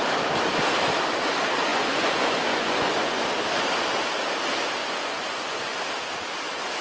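Steady rush of ocean surf breaking and washing up a beach, with some wind noise on the microphone, easing a little toward the end.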